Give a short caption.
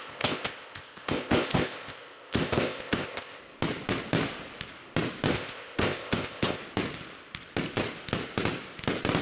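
Fireworks finale: a rapid barrage of aerial bursts, dozens of sharp bangs following one another with hardly a pause.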